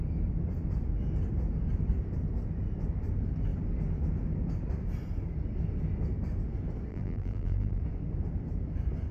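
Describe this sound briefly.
Container freight wagons rolling past.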